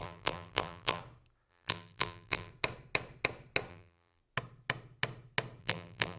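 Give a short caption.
Claw hammer driving 1¼-inch finish nails through a wooden board into the edge of another.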